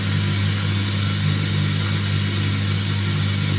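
Water hissing through the filling valve of an ECA Proteus Plus Blue combi boiler as the heating system is topped up, the pressure climbing, over a steady low hum.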